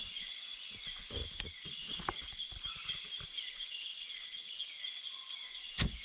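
Loud chorus of night insects: a steady, high shrill with an even pulsing beat above it. Scattered soft knocks and a sharp knock near the end come from handling in the boat.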